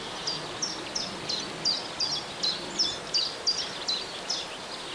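A songbird singing a run of about a dozen short, high notes, each sliding down in pitch, about three a second. It starts about half a second in and stops near the end, over a steady outdoor background hiss.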